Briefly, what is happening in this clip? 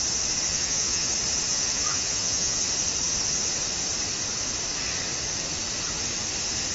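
A steady high-pitched chorus of insects droning without a break, with a few faint short chirps over it.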